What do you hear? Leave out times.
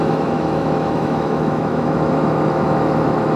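Motorcycle engine running steadily at an even speed while riding, with wind and road noise.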